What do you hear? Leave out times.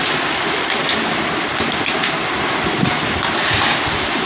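A small toy RC car's electric motor and plastic wheels running in short spurts on a stone floor, heard as brief rushing whirs.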